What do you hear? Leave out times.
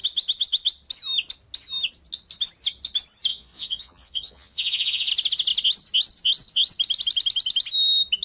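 Goldfinch mule (goldfinch hybrid) singing in three long phrases of fast twittering trills, quick rising and falling whistles and buzzy notes.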